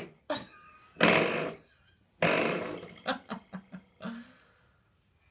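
Spring doorstop flicked by hand, giving a buzzy boing several times. The last and longest twang rings down with a quick rattle.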